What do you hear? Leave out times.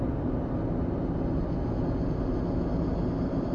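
Waterfall pouring and splashing onto rock: a steady, dense rush of water noise.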